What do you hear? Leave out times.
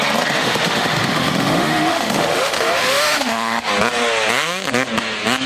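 Two-stroke dirt bike engine revving hard under throttle.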